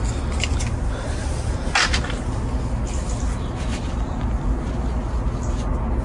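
Plastic packet of a windscreen repair kit crackling once, sharply, about one and a half seconds in as a wipe is pulled out, then faint rubbing of the wipe on the windscreen glass, over a steady low outdoor rumble.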